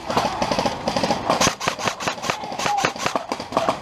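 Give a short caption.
Airsoft guns firing: a run of sharp pops at irregular spacing.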